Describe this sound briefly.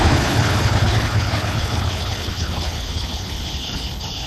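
Sydney Trains Waratah Series 2 electric train passing close and running away down the line.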